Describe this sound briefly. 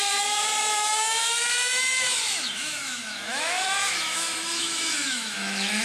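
HPI Trophy 3.5 nitro buggy's small two-stroke glow engine, geared with a long clutch bell, revving up and down lap after lap. Its pitch climbs on each straight and drops sharply when it brakes for a corner.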